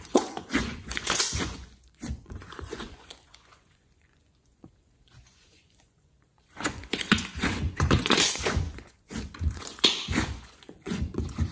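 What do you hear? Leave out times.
A large mixed slime being squeezed and kneaded by hand: wet squishing with crackling and popping of trapped air, in irregular bursts.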